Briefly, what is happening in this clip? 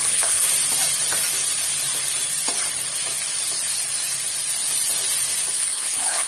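Wet ground masala paste dropped into hot oil in a steel kadhai, setting off a loud sizzle that slowly dies down as it is stirred.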